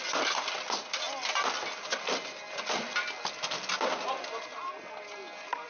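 Sword blows striking wooden shields and armour in a foot combat: a quick, irregular run of sharp knocks and clanks, several a second, that thins out after about four seconds.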